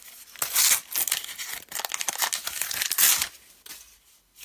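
A paper sticker booster packet torn open by hand, with tearing and crinkling for nearly four seconds, loudest about half a second in and again near the end of the tearing, before it dies away.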